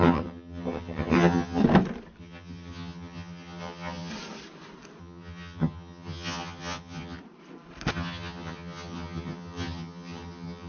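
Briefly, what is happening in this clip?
A beehive being worked by hand: irregular knocks and scrapes of the hive parts.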